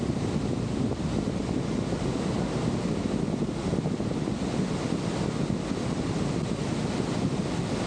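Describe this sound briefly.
Steady roar of Niagara Falls' rushing water, with wind buffeting the microphone underneath.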